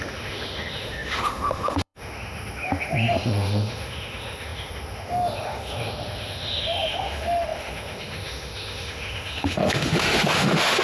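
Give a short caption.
Wild birds chirping and calling, scattered short notes one after another over a quiet outdoor background.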